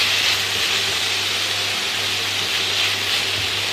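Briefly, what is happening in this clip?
Sliced onion and green chilies sizzling steadily in a tablespoon of olive oil in a nonstick frying pan, stirred and pushed around with a silicone spatula as they sauté.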